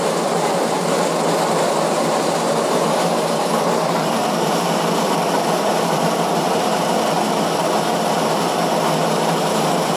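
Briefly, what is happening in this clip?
Diesel injection pump test bench running steadily, its drive spinning an Isuzu 4JB1 injection pump during calibration.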